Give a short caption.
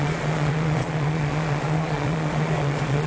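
Steady hum and air rush of the blower fans that keep an air-supported sports dome inflated, with a constant low drone.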